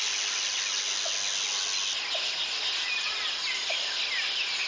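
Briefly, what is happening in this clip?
Forest ambience.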